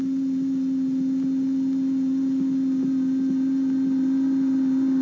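Large microwave oven running: a steady electric hum that grows slightly louder.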